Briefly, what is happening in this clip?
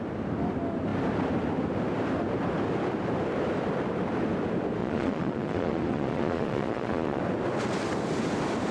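Rough sea and strong wind: waves breaking and spraying around a small boat, with wind buffeting the microphone.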